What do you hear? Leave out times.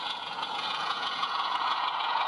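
OO gauge model of a BR Class 33 diesel locomotive pulling coaches. Its DCC sound decoder plays a diesel engine note over the rattle of the model's wheels on the track.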